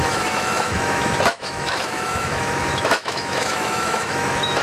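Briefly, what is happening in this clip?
Tractor engine running steadily beside a tractor-mounted post driver, with scattered knocks of a hammer on a wooden fence post.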